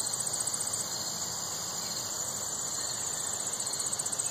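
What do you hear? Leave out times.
Insects, crickets among them, trilling steadily at a high pitch.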